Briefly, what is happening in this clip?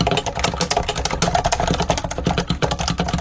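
Typing on a Leopold FC660C's Topre switches housed in a Norbauer Heavy-6 case: a fast, uneven stream of keystrokes with a couple of brief pauses.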